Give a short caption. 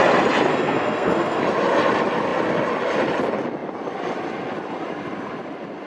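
Large military helicopter making a low pass.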